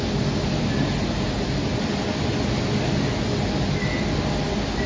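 Kolkata Metro train running at speed, heard from inside the carriage as a steady low rumble.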